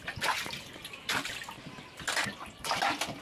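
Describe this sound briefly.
Water splashing and sloshing in a stainless steel bowl as raw chicken pieces are washed by hand, in irregular splashes and drips.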